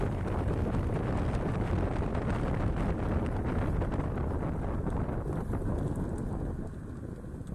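Wind buffeting the microphone over the road rumble of a moving car, a steady rushing noise that eases off about six and a half seconds in as the car slows into a turn.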